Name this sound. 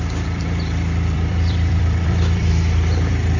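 truck engine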